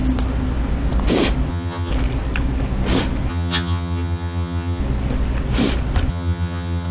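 Close-miked eating at a table: three short sniffs, with faint clicks of a metal spoon against a stew pot and rice bowl between them.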